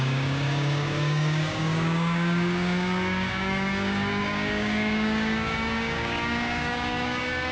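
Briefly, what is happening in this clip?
Turbocharged Acura Integra's B-series four-cylinder (B20 block, Precision 6262 ball-bearing turbo) making a pull on the chassis dyno. Its note climbs steadily in pitch from mid revs toward redline under load.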